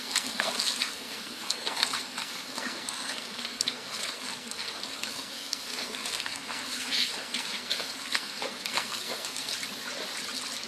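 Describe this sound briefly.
Shallow stream running over rocks, with irregular splashing and dripping as a slab of raw pork is rinsed by hand in the water.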